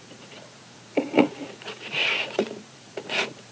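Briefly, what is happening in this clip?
Light irregular taps, clicks and scrapes of a small plastic toy figurine being hopped and bumped across a hard floor.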